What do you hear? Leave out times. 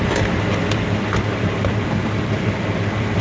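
Light glass clinks and taps as copper-foiled sea glass pieces are handled and knocked together on a tray.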